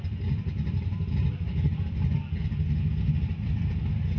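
Drag-race street car's engine running at a loud, uneven idle as the car creeps forward in the staging lanes.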